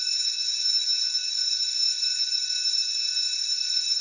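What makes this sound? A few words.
bell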